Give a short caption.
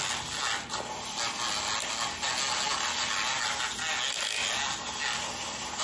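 Matcha being whisked into hot water in a cup: fast scraping and swishing that comes in uneven bursts.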